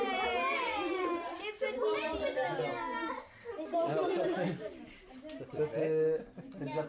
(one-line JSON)
{"title": "Court-St.-Étienne, Belgique - La Chaloupe", "date": "2015-03-23 16:15:00", "description": "La Chaloupe, meaning the small boat, is a ludic place where children can express themselves.", "latitude": "50.65", "longitude": "4.57", "altitude": "62", "timezone": "Europe/Brussels"}